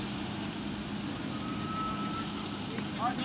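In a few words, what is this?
voices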